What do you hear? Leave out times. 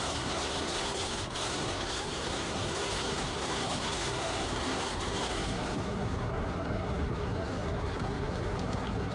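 Heavy, wind-driven rain hitting a vehicle's roof and windshield over the steady hum of the vehicle on a wet road.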